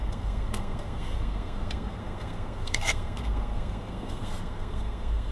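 A few light, sharp clicks and small scrapes over a low steady hum, the strongest click about two and a half seconds in.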